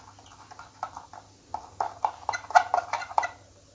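A small metal tool, the tip of a pair of tongs, clicking and scraping against a white spotting tile well in a quick, irregular series of light taps while stirring magnesium oxide powder into water.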